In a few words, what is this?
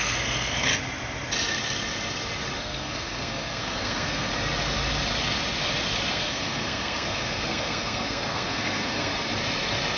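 wood lathe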